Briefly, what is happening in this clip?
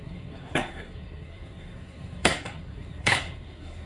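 Metal tongs clinking against porcelain plates as pieces of cooked crab are set down: four short sharp clinks.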